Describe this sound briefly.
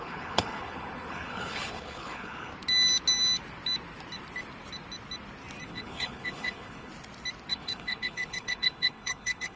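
Handheld metal-detector pinpointer beeping as it is probed in a freshly dug hole.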